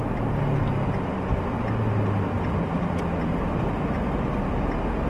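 Car cabin noise at low speed: the engine and tyres hum steadily while a turn signal ticks faintly and regularly.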